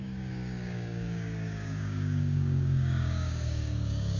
Scarborough District, UK - Motorcycle Road Racing 2016 ... Gold Cup ...
Lightweight up to 400 cc practice ... Mere Hairpin ... Oliver's Mount ... Scarborough ... open lavalier mics clipped to baseball cap ...